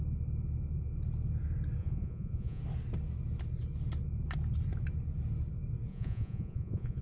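Steady low rumble of a car cabin, with a few light clicks and scrapes from a spoon working a plastic pudding cup in the middle.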